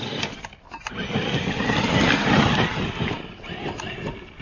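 Traxxas X-Maxx 8S RC monster truck driving across snow: its brushless electric motor whines and the paddle tires churn and throw snow. The sound swells about one and a half seconds in and eases off near the end.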